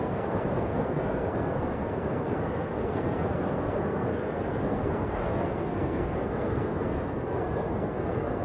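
Steady wind rush on the microphone with road noise from a mountain bike ride.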